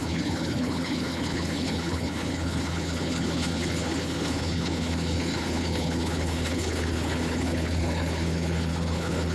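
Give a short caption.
Kubota DC105X combine harvester's diesel engine running steadily under load while cutting rice, its modified exhaust giving an even, deep drone that grows a little louder as it passes close.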